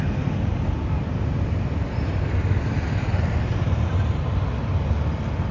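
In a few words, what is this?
road traffic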